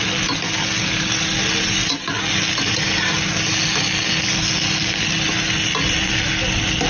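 Beef, potato and onion pieces sizzling as they fry in a pot, while a metal spoon stirs them and clinks against the pot now and then.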